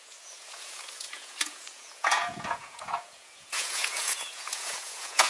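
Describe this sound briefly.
Empty aluminium and tin drink cans clattering and rattling in irregular bunches as they are picked up from a litter pile and tossed together.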